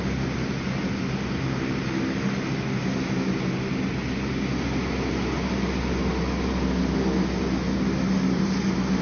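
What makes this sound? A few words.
aircraft engine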